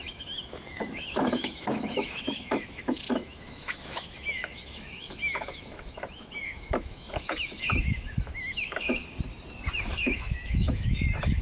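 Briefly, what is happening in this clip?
Clicks and knocks of plastic parts as a cordless lawn mower's handle and grass catcher are handled and fitted, with birds chirping throughout.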